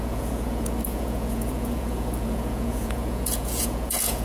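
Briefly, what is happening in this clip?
Soldering work on a perfboard.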